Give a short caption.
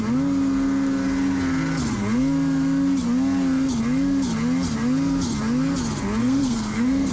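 Snowmobile's two-stroke engine running at high revs, its pitch dipping sharply and recovering again and again as the throttle is eased and reopened.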